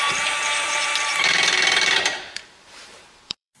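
A 1000 lb electric linear actuator running with a steady whine as it drives the anchor's steel linkage. About one and a half seconds in it turns louder, with a fast rattling clicking for under a second, then winds down and stops. A single sharp click follows near the end.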